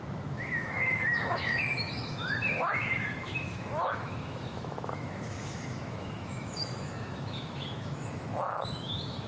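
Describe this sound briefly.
Outdoor nature ambience of birds chirping and calling, with short frog calls scattered among them, over a steady low background noise. The calls come irregularly, a few at a time.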